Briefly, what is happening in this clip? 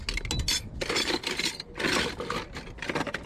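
Metal belt buckles clinking and scraping against each other in a wooden box as a hand rummages through them.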